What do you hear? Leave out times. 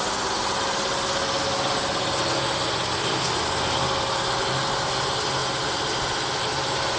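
Trailer-mounted double-vacuum-chamber transformer oil purifier running, its electric motors and pumps giving a steady mechanical hum with a held tone. The machine is working through vacuum dehydration, degassing and oil circulation.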